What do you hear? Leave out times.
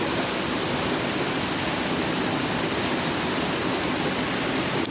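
Mountain stream water rushing steadily over rocks.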